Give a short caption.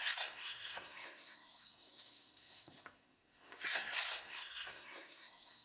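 Dog whining.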